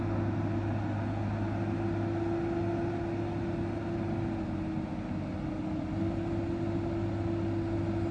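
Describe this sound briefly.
Komatsu crawler excavator's diesel engine running steadily under load, with a steady hum as the machine swings its upper body and moves on its tracks.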